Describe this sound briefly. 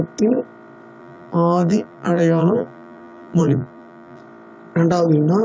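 A person speaking in short phrases with pauses between them, over a steady electrical hum that carries on through the gaps.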